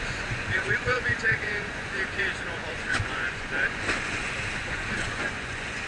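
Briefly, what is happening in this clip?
Steady rush of river rapids around an inflatable raft, with wind on the microphone.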